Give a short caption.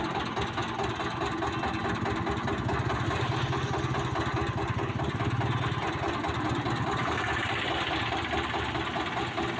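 Small engine of a sugarcane juice crusher running with a fast, even chug, turning the belt-driven steel rollers as cane stalks are fed through by hand.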